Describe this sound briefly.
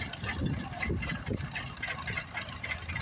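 Tractor engine idling, with wind buffeting the microphone.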